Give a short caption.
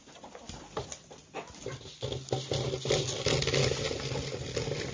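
Domestic hens pecking pellet feed from a wooden trough, a run of quick beak taps with soft clucking.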